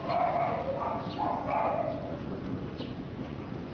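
A dog barking a few times in the first half, short barks.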